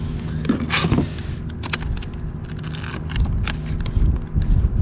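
Plastic clicking and rattling as a clear plastic tackle box and a soft-plastic lure package are handled and rummaged through, in a quick irregular run of sharp clicks.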